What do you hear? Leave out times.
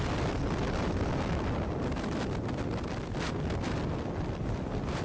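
Loud, steady rush of wind buffeting the microphone aboard a rigid inflatable boat running fast, with the hiss of spray and wake off the hull.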